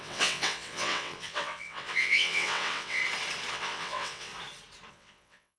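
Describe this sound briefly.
Irregular metal clanks and rattles of a hydraulic floor jack being handled and wheeled over a concrete floor.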